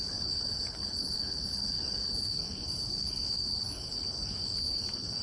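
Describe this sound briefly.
Chorus of night insects in tropical forest: a continuous high-pitched steady trill, with fainter rhythmic chirping pulsing along beneath it.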